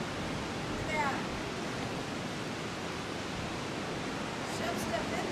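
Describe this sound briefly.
Ocean surf washing on the shore.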